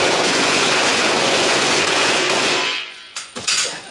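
Sustained burst of rapid machine-gun fire with blanks from a played-back TV commercial soundtrack, lasting about three seconds and then fading out.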